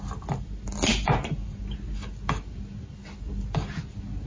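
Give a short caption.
Side cutters snipping into 300-ohm ladder line, cutting a small gap out of one of its copper conductors: a series of short, sharp clicks.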